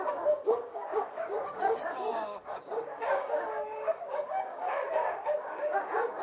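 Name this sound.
dog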